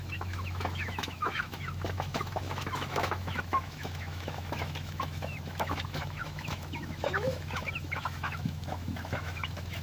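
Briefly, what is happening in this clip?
A flock of naked-neck chickens clucking, many short scattered clucks and calls over a steady low hum.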